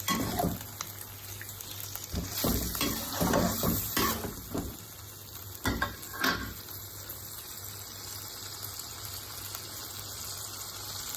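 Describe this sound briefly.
Beef liver frying in oil in a wok, sizzling steadily, while a metal spatula scrapes and knocks against the wok as it is stirred.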